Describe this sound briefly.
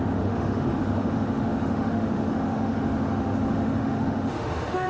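A motor vehicle's engine running with a steady low drone.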